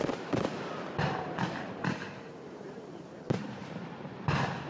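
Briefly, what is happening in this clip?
Aerial fireworks going off in quick, irregular volleys of sharp bangs.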